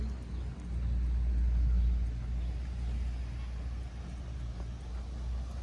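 A car driving past with a low rumble that swells about a second in, then eases off.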